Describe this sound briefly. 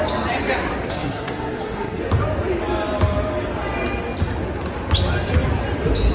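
Basketball dribbled on a hardwood gym floor, its bounces thudding and echoing around a large gymnasium, over the chatter and calls of spectators and players.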